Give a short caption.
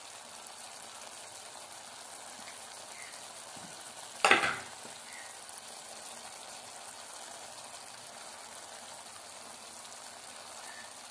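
Mutton curry sizzling steadily in a metal pot.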